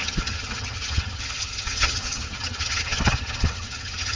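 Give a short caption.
Mountain bike riding over a trail covered in dry leaves: the tires crunch through the leaves while the bike rattles and clatters over bumps, with wind buffeting the microphone.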